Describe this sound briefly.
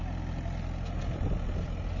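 Mahindra 475 DI SP Plus tractor's four-cylinder diesel engine running steadily under load while it pulls a 7-foot rotavator through the soil.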